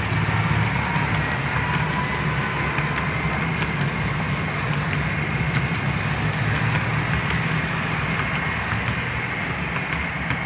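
00 gauge model passenger train running along the layout track: a steady hum and rumble of the motor and wheels on the rails, with scattered light clicks.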